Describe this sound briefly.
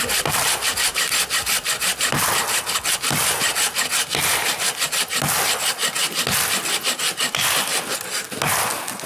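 A bow saw rasping through a dead log in quick, steady strokes.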